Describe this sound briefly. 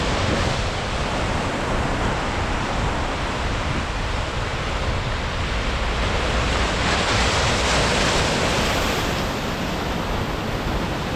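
Sea waves breaking and churning against shore rocks and concrete breakwater blocks, a continuous rush of surf that swells louder in surges several times. Wind buffets the microphone underneath as a low rumble.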